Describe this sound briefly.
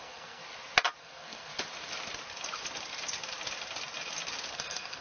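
Bicycle parts handled on a repair stand: scattered clicks, knocks and chain rattles over a steady hiss.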